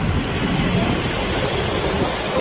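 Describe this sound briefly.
Steady rush of road noise while driving behind a truck: tyres hissing on a wet road and wind on the microphone, over a low engine rumble.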